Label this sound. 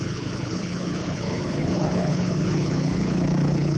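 motor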